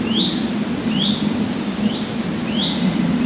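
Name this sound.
bird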